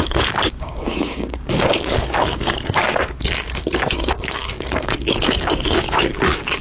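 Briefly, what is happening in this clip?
Close-miked eating: biting into and chewing kimbap topped with chewy spicy jjolmyeon noodles, a dense run of sticky wet mouth clicks and smacks.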